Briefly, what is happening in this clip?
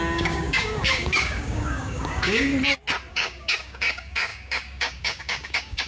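Dry kindling crackling as it is lit in a brick stove.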